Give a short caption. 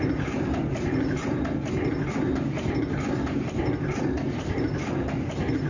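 Cold-forging bolt former machine running in production: a steady regular clatter of its strokes over a heavy mechanical hum.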